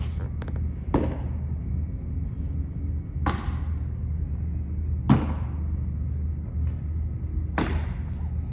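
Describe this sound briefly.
A baseball being caught in leather gloves during a game of catch.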